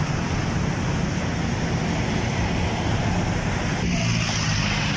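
Road traffic on a city avenue: a steady wash of car engine and tyre noise with a low engine hum. About four seconds in, a deeper engine note comes in as a vehicle passes close by.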